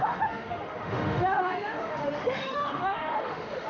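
Several people chattering and laughing together over each other, with a faint crowd babble behind.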